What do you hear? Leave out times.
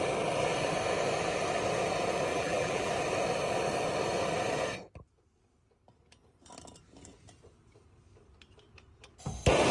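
Handheld gas torch burning with a steady hiss as it heats a copper refrigerant line at an AC condenser's brass service valve for soldering.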